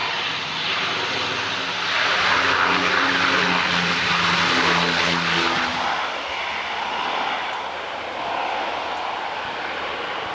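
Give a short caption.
Canadair water bomber's twin turboprop engines passing low: a broad rushing engine noise.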